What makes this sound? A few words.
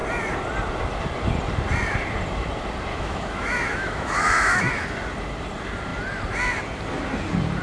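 crow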